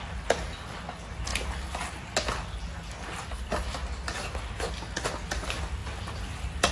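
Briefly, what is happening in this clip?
Wooden spatula knocking and scraping against a metal wok while stir-frying vegetables and meat.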